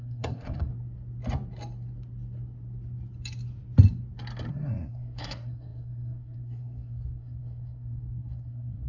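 Metal steering-rack parts clinking and tapping as they are handled and threaded together, with a sharper metallic knock about three and a half seconds in, over a steady low hum.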